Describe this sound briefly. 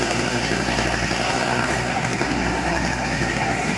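Small petrol engine of a go-ped style scooter running steadily at idle.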